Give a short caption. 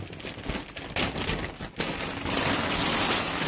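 Plastic LEGO polybags and a large shopping bag crinkling and rustling as they are handled and tipped out, with small hard plastic LEGO animal figures clicking and clattering against each other.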